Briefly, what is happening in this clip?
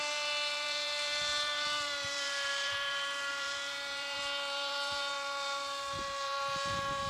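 Powered paraglider trike's engine and propeller droning at a steady high throttle.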